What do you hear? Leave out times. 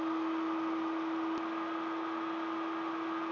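Electric blower motor of a homemade wet-scrubber air filter starting up.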